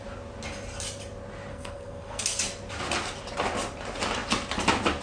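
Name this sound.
paper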